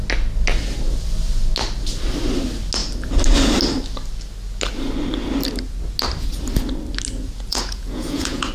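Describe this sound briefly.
Wet ASMR mouth sounds made right at the microphone.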